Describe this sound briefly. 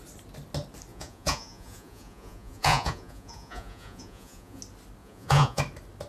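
Soft kulcha dough being pressed and patted by hand on a floured wooden rolling board, quiet apart from a few sharp knocks and clicks.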